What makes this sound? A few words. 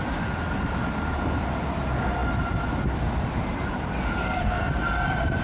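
tram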